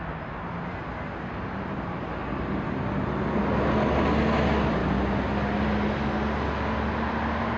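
Vehicle noise: a steady rumble with a low drone underneath, swelling to a peak about halfway through as something passes, then easing.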